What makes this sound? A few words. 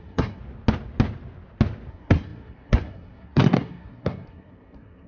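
fireworks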